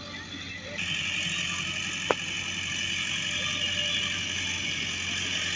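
Massey Ferguson 385 tractor's four-cylinder diesel engine running steadily at a distance as it pulls a laser land leveller, heard as a faint low hum. A hiss grows louder about a second in, and there is a single sharp click a little after two seconds.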